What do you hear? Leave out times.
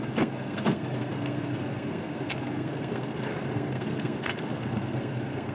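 A steady low machine hum.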